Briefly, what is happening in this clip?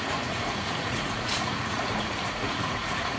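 Water running steadily from the tap into a filling bathtub.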